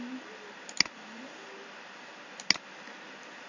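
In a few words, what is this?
computer mouse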